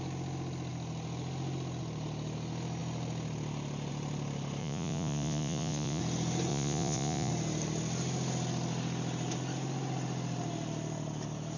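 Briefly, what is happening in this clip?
John Deere 45 hp tractor's diesel engine running hard under load as its dozer blade pushes earth.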